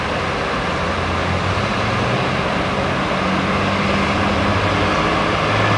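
A steady engine drone with an even rushing noise behind it, its low pitch drifting slowly up and down.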